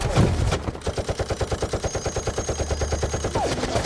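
Machine gun firing a long continuous burst in a film soundtrack, about ten shots a second, with a short falling whine near the end.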